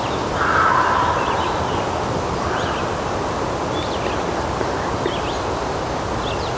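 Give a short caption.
Woodland ambience: small birds chirping faintly throughout, with a few louder, longer calls from a larger bird in the distance.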